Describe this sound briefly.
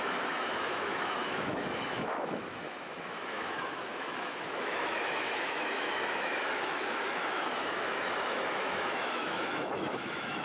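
Intermodal freight train hauled by an E.405 and an E.412 electric locomotive passing close by, its long string of container and tank wagons rolling past on steel wheels with a high ringing whine.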